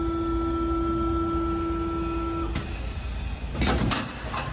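STYLECNC STL1530A auto-feeding CNC wood lathe running with a steady motor whine that cuts off a little over halfway through, followed by a few short mechanical clatters from the machine.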